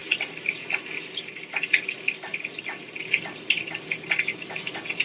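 Hand-twisted pepper grinder cracking peppercorns: faint, irregular crunchy clicking, with one sharper click at the very end.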